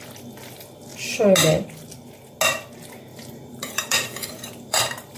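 Metal spoon stirring a wet raw minced-meat and tomato filling in a glass bowl, with about three sharp clinks of the spoon against the glass in the second half.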